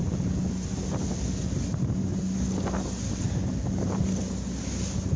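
A small motorboat's engine runs steadily under way, with wind buffeting the microphone. The hull slaps through choppy wake waves about five times.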